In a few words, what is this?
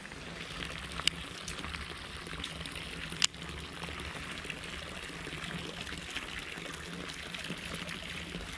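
water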